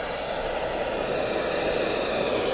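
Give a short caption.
Steady hiss of test noise from a small handheld speaker as it is moved around a condenser microphone to test off-axis rejection.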